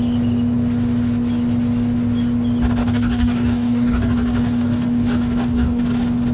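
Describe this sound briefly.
A steady hum holding one pitch throughout.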